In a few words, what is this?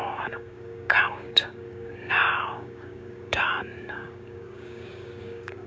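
whisper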